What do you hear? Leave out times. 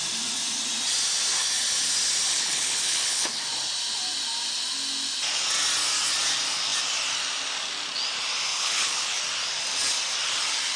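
Angle grinder with a flap disc grinding and deburring the edges of a cut steel bracket plate, in several stretches of loud, harsh grinding.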